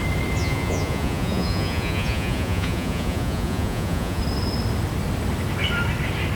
日月大道院, 埔里鎮桃米里 - Bird calls
Bird calls
Zoom H2n MS+XY